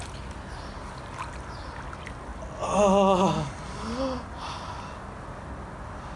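A man's voice: one drawn-out vocal sound with a wavering pitch about three seconds in, then a short rising one, over faint steady background noise.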